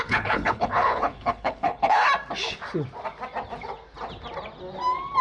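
Domestic chickens clucking, with a short burst of noise about one and a half seconds in and a brief pitched call near the end.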